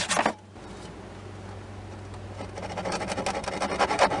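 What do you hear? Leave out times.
Sandpaper rubbed back and forth over wood by hand in quick, even strokes.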